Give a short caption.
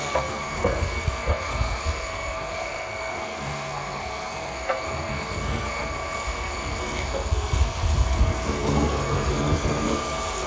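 Battery-powered pressure washer running, its motor and pump giving a steady whine while the water jet hisses and spatters against the underside of a metal mower deck.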